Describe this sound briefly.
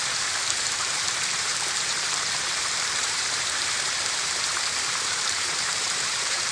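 Small waterfall: a thin stream of water spilling over a low stone ledge and splashing onto the rocks and shallow pool below, with a steady, even splashing rush.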